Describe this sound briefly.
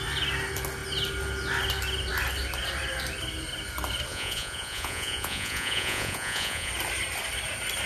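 Insects, cricket-like, chirping faintly in a steady rhythmic pulse, with a thin steady high tone behind them.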